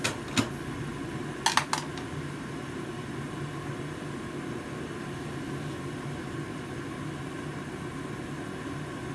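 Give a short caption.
A steady hum from the gas stove and kitchen runs throughout.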